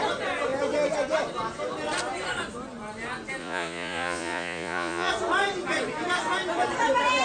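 Spectators chattering and calling out near the phone, several voices overlapping in a large hall.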